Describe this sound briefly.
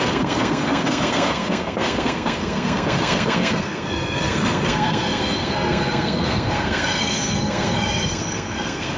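Belgian SNCB passenger coaches rolling past on curved track, their wheels clattering with rapid clicks over the rail joints and points.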